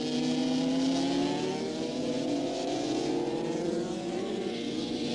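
Road-racing motorcycle engines running at high revs, their pitch climbing steadily twice, loudest near the end.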